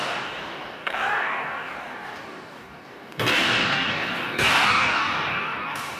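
Honor guards' drill impacts on a stone floor, boots and rifle butts striking hard: a quick double hit at the start, another about a second in, and two more louder ones near three and a half and four and a half seconds in. Each rings out in a long echo off the marble walls of the hall.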